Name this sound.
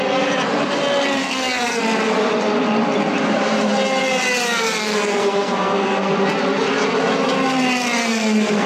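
race car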